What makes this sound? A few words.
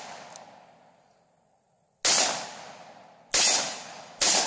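revolver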